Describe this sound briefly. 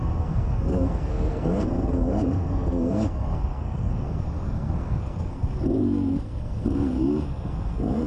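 2015 Beta 250RR's two-stroke single-cylinder engine under way on a trail, repeatedly revving up and backing off with the throttle, over a steady low rumble.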